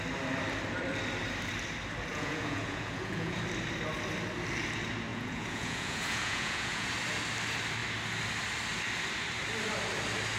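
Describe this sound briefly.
Long-handled roller spreading wet epoxy floor coating, a steady wash of noise.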